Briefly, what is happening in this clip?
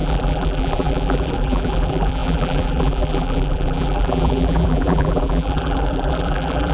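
Diesel trailer generator and a 12-ton Trane package HVAC unit running under cooling load, with compressor, condenser fan and blower on: a steady loud machine drone with air rushing from the supply duct.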